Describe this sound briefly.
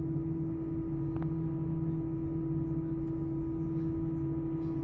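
Steady drone of a parked airliner heard from inside the cabin, with a constant mid-pitched tone over a low hum.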